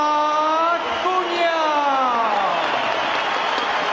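Boxing ring announcer's drawn-out call of a fighter's surname. He holds one note for about a second, then stretches the last syllable into a long note that falls in pitch for about two seconds. Crowd cheering and applause run underneath.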